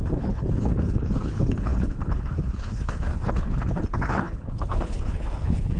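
Mountain bike ridden fast over a bumpy dirt singletrack: wind rushing over the microphone, with the tyres and bike rattling in a quick, uneven run of clicks and knocks.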